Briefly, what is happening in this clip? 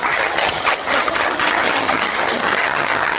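Audience applauding.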